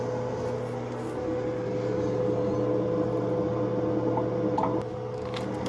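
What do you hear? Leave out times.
Scattered metallic clinks and scrapes of a screwdriver and locking pliers working a toilet tank-to-bowl bolt.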